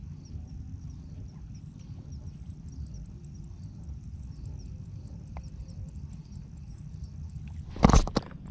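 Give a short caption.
Wind rumbling on the microphone with faint high chirping in the background and a couple of soft knocks.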